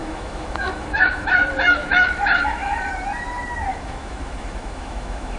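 A rooster crowing: a run of short, evenly spaced notes starting about a second in, then one long drawn-out note that ends about four seconds in.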